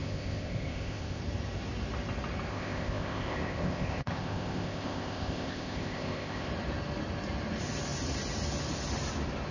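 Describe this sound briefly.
Sóller tram's vintage wooden electric car running along its rails, heard from aboard: a steady low rumble of wheels and car body.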